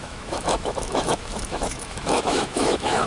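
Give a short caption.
A knife scraping and cutting a pomfret fish with a run of short, quick scrapes.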